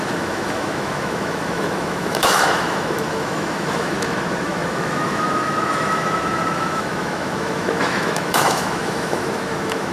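Cricket bat striking a cricket ball twice, two sharp cracks about six seconds apart, the first the louder, over steady background noise.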